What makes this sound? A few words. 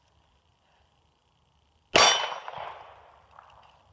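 pistol shot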